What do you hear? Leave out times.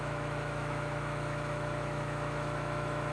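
High-pressure sewer jetter's engine-driven pump running steadily while jetting a clogged drain line.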